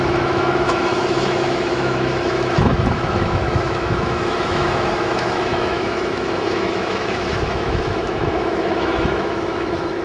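Steady mechanical drone with a constant hum, and low rumbles of wind or handling on the microphone at the start and about two and a half seconds in.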